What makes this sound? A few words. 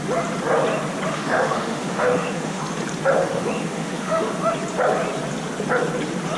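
animal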